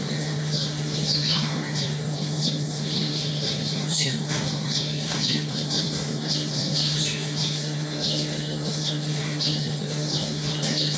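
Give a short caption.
Birds chirping.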